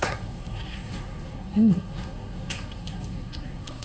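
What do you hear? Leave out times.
Close-up eating sounds: biting and chewing corn on the cob and shrimp, with scattered wet mouth clicks and crunches. Two short low voice blips.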